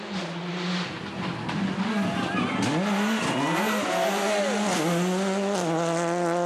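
Rally car engine revving up and down sharply as the car brakes into and accelerates out of a tarmac hairpin, with some tyre squeal. The engine is then held at steady high revs as it pulls away, loudest a little past the middle.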